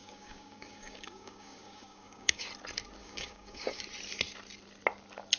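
Eating with the hand: fingers mixing rice and curry on a ceramic plate, with scattered short clicks and wet smacking sounds, then chewing.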